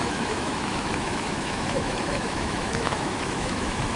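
Steady rushing noise of a flooded river pouring under a bridge, mixed with heavy rain falling.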